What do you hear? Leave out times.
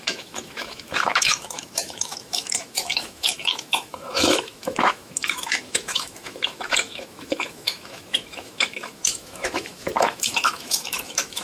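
Close-miked chewing of chewy tapioca pearls (boba) from bubble milk tea: many quick, irregular mouth clicks and smacks.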